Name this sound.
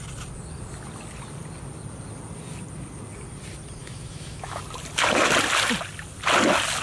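water splashing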